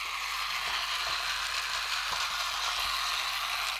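1984 Tomy Dingbot toy robot's battery-powered motor and gear train running steadily with an even, loud whirring gear noise just after being switched on. The freshly cleaned and greased mechanism is working again.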